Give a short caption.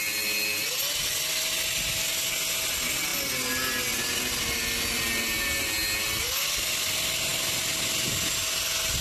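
Angle grinder with a thin cutting disc, cutting into the copper winding of an AC compressor motor's stator.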